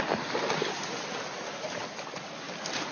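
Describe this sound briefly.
A crowd of farmed crocodiles scrambling over one another and splashing in the shallow water of their pen, a continuous watery hiss with scattered knocks as they jostle for food.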